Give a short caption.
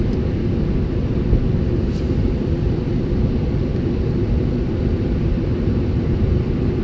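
Steady low roar of rushing river rapids.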